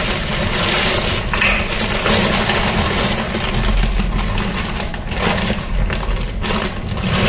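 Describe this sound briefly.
Thin plastic bag crinkling and rustling as raw shrimp are shaken out of it into a bowl of water.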